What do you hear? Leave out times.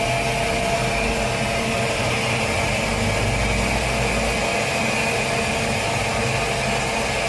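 Metal lathe running steadily, its tool cutting the rim of a spoked flywheel: a constant machine whine with a higher ringing tone above it.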